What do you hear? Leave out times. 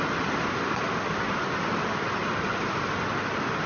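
Steady, even background noise filling the hall, with faint sharp clicks now and then, about a dozen in all: badminton rackets striking the shuttlecock during a doubles rally.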